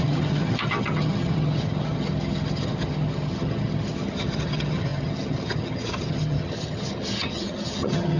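Bristle paint brush scrubbing degreaser over the metal radiator support and radiator of a car's engine bay: a steady rubbing, with a few light knocks about half a second in and again near the end.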